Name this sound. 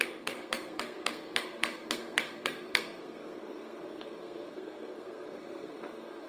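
hammer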